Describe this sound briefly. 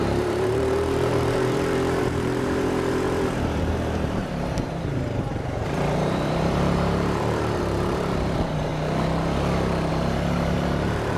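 Honda Rancher ATV's single-cylinder four-stroke engine running under way on a dirt trail, its pitch rising and falling with the throttle.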